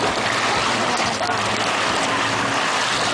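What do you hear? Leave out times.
Boat under way: a steady engine hum under water rushing and splashing along the hull, with wind buffeting the microphone.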